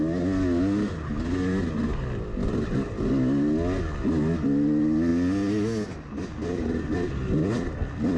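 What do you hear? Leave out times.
Yamaha 250 two-stroke dirt bike engine revving up and down again and again as the throttle is worked while riding.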